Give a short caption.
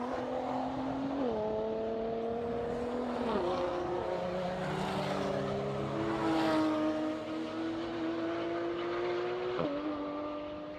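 Track-day cars passing at speed one after another, their engines climbing in pitch under full throttle and dropping back at each upshift.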